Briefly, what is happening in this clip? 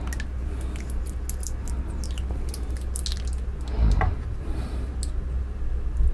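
Kapton tape being pulled off its roll and pressed into place by hand, giving small irregular crackles and clicks.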